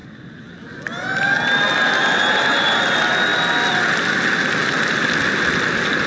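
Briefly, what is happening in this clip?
Large audience applauding and cheering, with some whoops.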